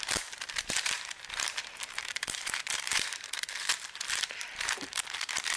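Plastic 4x4 Rubik's-type cube having its outer layers turned through a solving algorithm: a quick, irregular run of sharp clicks and rattles as the layers snap round.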